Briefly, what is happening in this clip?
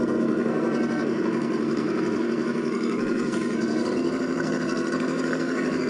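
Electric motor and gearbox of a Traxxas TRX-4 Defender RC crawler, whining steadily as it crawls through a stream and over stones.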